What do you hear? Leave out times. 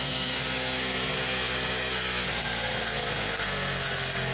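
Yamaha VMAX's V4 engine held at high revs during a burnout, the rear tyre spinning in place.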